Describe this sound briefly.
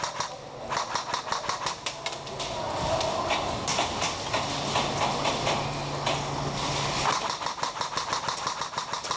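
Airsoft rifles firing.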